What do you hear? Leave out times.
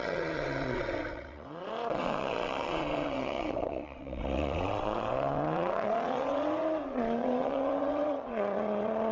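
The BMW M240i's 3.0-litre turbocharged B58 inline-six runs through a Fi Exhaust valved catback and 200-cell downpipes. It revs again and again from idle, first with the exhaust valves closed.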